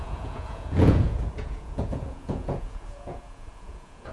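Sliding doors of a Tokyu 2000 series commuter train closing, with one heavy thud about a second in followed by several lighter knocks and clunks, over the low hum of the stopped train.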